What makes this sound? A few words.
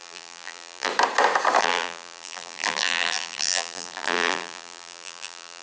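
coffee machine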